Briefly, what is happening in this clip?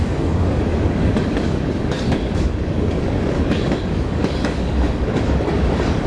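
Freight train cars rolling past close by: a steady, heavy rumble of steel wheels on rail.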